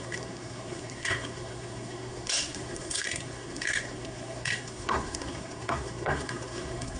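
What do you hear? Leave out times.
A frying pan of sautéed bottle gourd being worked at the stove.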